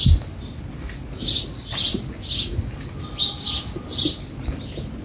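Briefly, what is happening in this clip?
Small birds chirping over quiet outdoor ambience.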